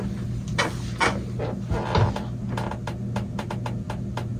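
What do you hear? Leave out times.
A 1998 52-inch Hunter Sea Air ceiling fan running at medium speed.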